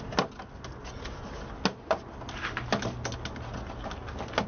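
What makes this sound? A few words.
handling noise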